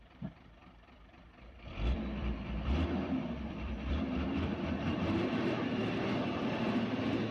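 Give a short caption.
Hino 500 dump truck's diesel engine working on a rough dirt haul road.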